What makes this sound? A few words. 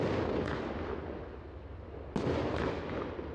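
firework cake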